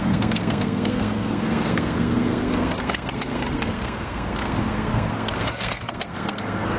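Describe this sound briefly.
Harley-Davidson Panhead V-twin engine running at a steady idle, with a few sharp metallic clicks and rattles scattered through.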